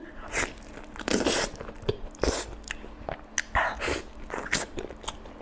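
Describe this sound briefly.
A person biting and chewing soft durian flesh close to a clip-on microphone, heard as irregular short mouth clicks.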